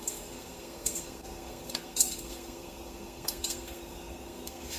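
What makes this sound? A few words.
splashing water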